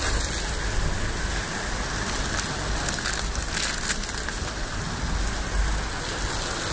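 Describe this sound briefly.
Steady rushing background noise with a low rumble, broken by a few short clicks or rustles.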